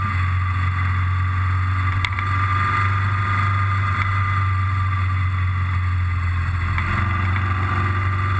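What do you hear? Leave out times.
Motorcycle engine running at a steady cruising pace, with wind and road noise on the onboard microphone.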